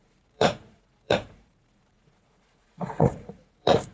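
A stirring utensil knocking against a bowl while mixing thick slime: two separate knocks in the first second and a half, then four or five more in quicker succession from about three seconds in.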